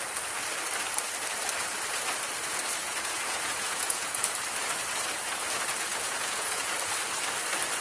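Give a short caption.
Steady rain falling on a wet stone-tiled floor: an even hiss of drops on the paving, with a few louder single drop ticks here and there.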